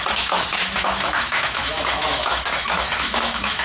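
Children clapping their hands, a quick, uneven run of sharp claps.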